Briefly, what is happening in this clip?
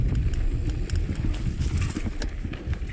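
Mountain bike riding over dry dirt singletrack: knobby tyres crunching over dirt and loose rocks and the bike rattling in many small clicks, over a steady low rumble.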